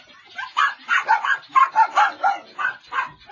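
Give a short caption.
Small dogs barking in quick, overlapping yaps.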